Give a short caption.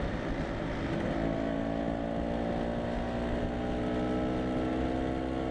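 Vintage Vespa scooter's single-cylinder two-stroke engine heard from on board while riding, with wind noise on the microphone.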